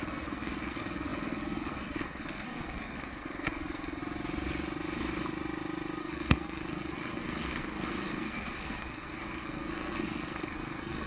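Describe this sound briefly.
Suzuki DR200's single-cylinder engine running at low speed, its pitch rising and falling gently with the throttle.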